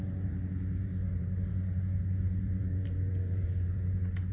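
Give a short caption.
Small clicks and scrapes of hands working a hydraulic hose fitting on a spoiler lift cylinder.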